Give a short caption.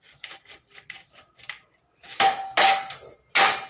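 Thin steel metal furring channels scraping and rattling against each other as one is forced into the opened end of the other, the sheet metal ringing.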